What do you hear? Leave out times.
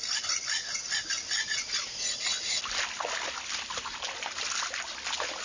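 Water pouring and splashing as goat chest bones are rinsed and rubbed by hand on a stone slab, in uneven surges.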